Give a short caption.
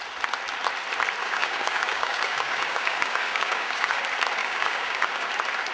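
Audience applauding.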